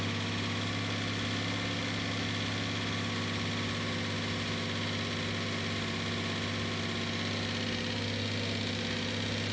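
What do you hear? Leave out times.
Datsun 280Z's rebuilt L28 straight-six running steadily during its break-in run.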